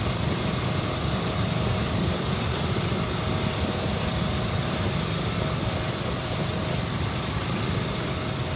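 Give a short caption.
Water taxi's engine running steadily: a constant low drone with a rushing noise over it.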